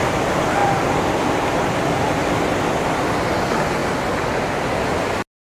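Waterfall and churning whitewater rushing steadily and loudly, heard close up from the water at the foot of the falls. The sound cuts off abruptly about five seconds in.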